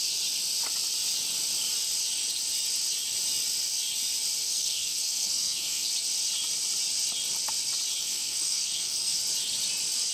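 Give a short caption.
Dense, steady high-pitched chorus of insects such as crickets, a continuous shrill trilling that does not let up.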